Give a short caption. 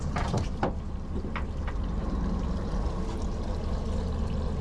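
A fishing boat's engine running with a steady low hum.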